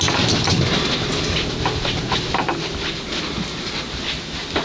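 Light, irregular footfalls and taps of a Pembroke Welsh Corgi and the person following her on carpeted stairs and floor. They are loudest in the first second, then fainter.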